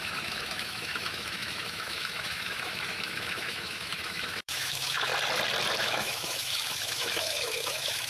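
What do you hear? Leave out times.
A stream of running water pouring into a large aluminium basin and splashing as two whole raw chickens are rubbed and rinsed in it by hand. The water sound runs steadily, broken by three brief cuts.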